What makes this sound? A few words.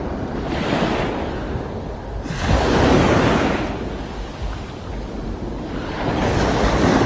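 sea waves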